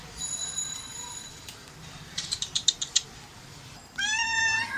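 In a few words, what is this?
cat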